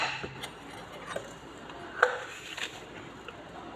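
Several sharp knocks and clinks as kitchen items are handled and set down around a glass mixing bowl on a stone countertop, one near the start and others about a second apart, some with a brief glassy ring.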